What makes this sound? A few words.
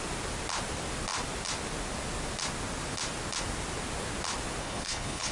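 pink noise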